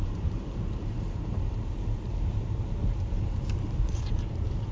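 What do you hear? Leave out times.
A car driving, with a steady low rumble of engine and road noise.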